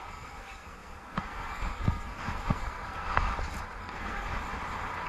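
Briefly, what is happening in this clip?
Wind buffeting a helmet-mounted action camera's microphone while skiing downhill, over the hiss and scrape of skis sliding on packed snow that swells and fades with each turn. Scattered short clicks and knocks run through it.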